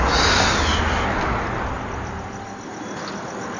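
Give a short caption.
Night street ambience.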